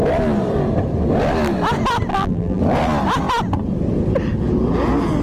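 Motorcycle engines revving up and dropping back several times, with a dense rush of wind on the microphone underneath.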